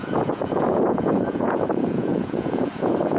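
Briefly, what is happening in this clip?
Wind buffeting the camera's microphone in gusts, an uneven rumbling rush.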